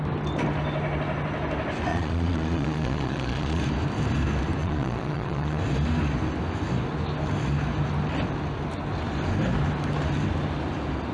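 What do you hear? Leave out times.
Honda 50 hp four-stroke outboard motor running with a steady low hum at low revs.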